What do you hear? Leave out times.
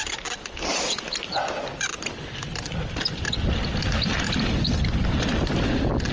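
Cannondale Scalpel mountain bike rattling and clicking over a rough trail, with the squeaks that the rider says come from a bike needing sorting.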